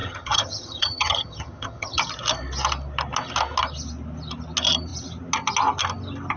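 Irregular light metallic clicks and taps as a metal hand tool works a replacement rocker arm into place at the camshaft of an open 3.6 L Pentastar V6 cylinder head. A faint low hum runs under the clicks in the middle.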